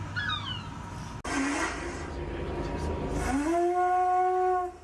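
A conch shell blown as a horn: one long, steady note that slides up into pitch about three and a half seconds in, is held for about a second and a half, then stops abruptly. A low, steady hum runs underneath.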